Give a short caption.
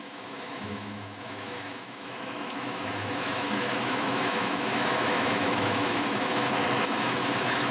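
Airbrush hissing steadily as it sprays pearl paint onto a test spoon.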